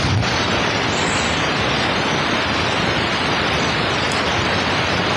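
Steady faint hiss of outdoor forest ambience, with a couple of soft footfalls on dry leaf litter near the start.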